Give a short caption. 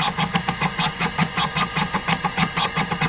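Hitachi DK505-2 26 MB hard drive (1989) seeking continuously during a random-access benchmark.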